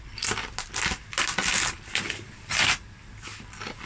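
Crisp packet crinkling and rustling in a handful of short bursts, the loudest a little past the middle.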